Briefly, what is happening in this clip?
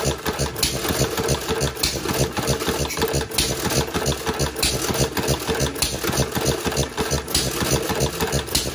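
Model Fuller & Johnson hit-and-miss gas engine running.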